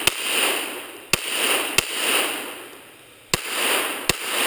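Five pistol shots from a semi-automatic handgun, fired at an uneven pace: two close pairs and a single shot, with a longer pause in the middle. Each sharp crack is followed by about a second of echo fading away.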